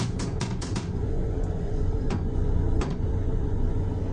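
Plastic toilet seat being handled and raised, giving a quick run of sharp clicks and knocks in the first second and two more a little later. Under it runs the steady low rumble and hum of the M7 railcar.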